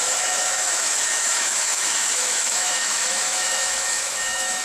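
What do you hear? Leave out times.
Lionel Polar Express O gauge steam train set running round its track: a steady hiss with thin whining tones, one of them pulsing.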